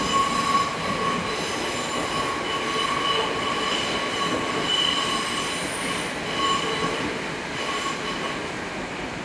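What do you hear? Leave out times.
Inside a running 81-765 "Moskva" metro car: the steady rumble of wheels on the track.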